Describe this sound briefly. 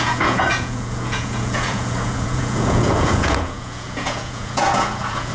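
Kitchen clatter: metal sauté pans knocking and scraping on a gas range, with a few sharp knocks.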